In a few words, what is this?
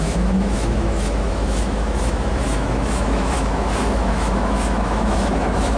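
hair brush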